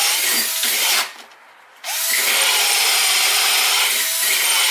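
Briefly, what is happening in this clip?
Milwaukee M12 cordless drill running a hole saw through a wooden block.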